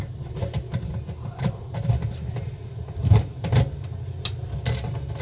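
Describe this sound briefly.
Scattered metallic clicks and taps as a 7 mm socket driver is fitted onto and turns the small screws of an oven's metal manifold plate, over a steady low hum.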